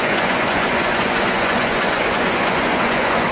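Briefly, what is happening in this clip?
A 910SK terry towel rapier loom running and weaving: a fast, steady mechanical clatter.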